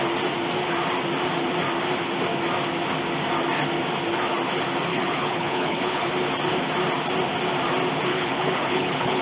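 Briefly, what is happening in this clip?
Bowflex Max Trainer M7's air-resistance fan whining at a steady pitch under hard pedalling during a sprint interval.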